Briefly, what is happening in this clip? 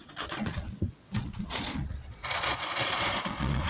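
Rawhide strip being drawn through a metal hand lace cutter, the blade slicing off a very fine lace: scattered clicks and scrapes.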